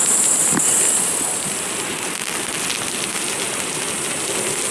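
Insects chirring in a steady high buzz that fades out about a second in, with one sharp click just before; after that only faint scattered ticks and crackles remain.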